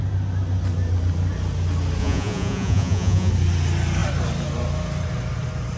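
A motor vehicle passing on the road: a low engine rumble grows louder, peaks about halfway through with its pitch falling, then fades.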